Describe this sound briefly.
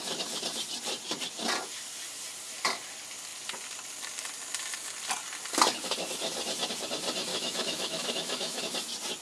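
Egg fried rice sizzling in a wok over a high flame, with a steel ladle scraping and clanking against the wok again and again as the rice is stirred and tossed.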